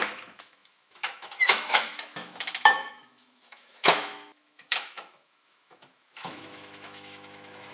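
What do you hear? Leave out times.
A few knocks and clatters of a cupboard and appliance door being handled.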